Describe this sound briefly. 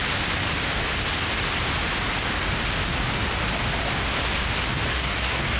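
Blizzard wind blowing across the microphone: a loud, steady rushing hiss with a low rumble underneath.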